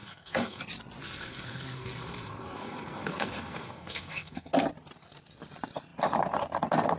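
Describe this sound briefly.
Handling sounds at a car's fuel filler: a few scattered knocks as the plastic fuel can is taken away.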